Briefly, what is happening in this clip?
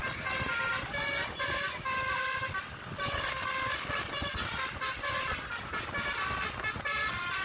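Bus basuri horn (multi-tone telolet horn) playing a fast tune, one note after another in quick steps with short breaks, over the rumble of road traffic.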